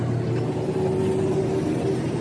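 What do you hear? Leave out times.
A steady mechanical hum, with about five sharp metallic clinks spread through it.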